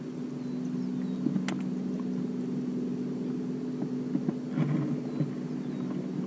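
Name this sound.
boat motor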